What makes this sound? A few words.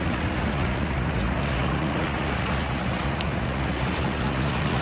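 ship engine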